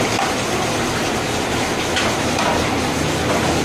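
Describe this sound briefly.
Commercial kitchen clatter: scattered knocks and clinks of metal pans and utensils over steady background noise.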